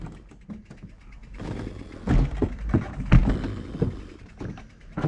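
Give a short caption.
Fat bike and rider on loose, worn wooden boardwalk planks.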